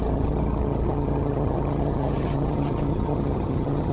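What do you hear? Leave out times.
Bajaj Dominar 400 motorcycle's single-cylinder engine running steadily under way, with wind and road noise on the helmet-mounted microphone.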